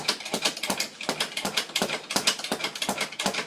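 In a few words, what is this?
hand strikes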